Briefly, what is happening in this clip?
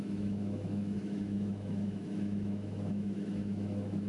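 Propeller engine of a passenger plane at climb power just after takeoff, heard from inside the cabin.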